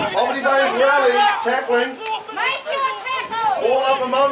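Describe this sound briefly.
Voices talking over one another throughout, with no single clear speaker.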